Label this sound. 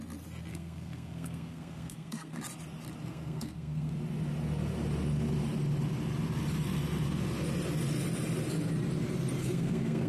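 motor hum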